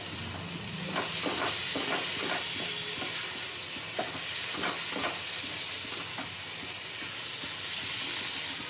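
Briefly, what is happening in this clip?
Mashed fish filling sizzling in oil in a nonstick frying pan as a wooden spatula stirs it, with a steady frying hiss.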